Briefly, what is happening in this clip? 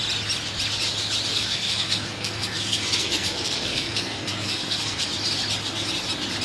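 Roseate spoonbill chicks begging for food in the nest: a continuous high-pitched squealing chatter that swells and fades in loudness.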